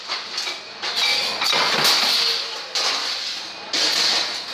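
Large steel sheet flexing and clattering as it is handled at a mechanical punch press, in two swells of metallic noise about two and a half seconds apart, over a faint steady hum.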